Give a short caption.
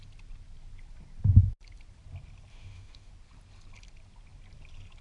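A kayak being paddled on calm water: faint drips and small splashes over a steady low rumble.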